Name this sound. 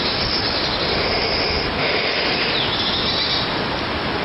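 breathing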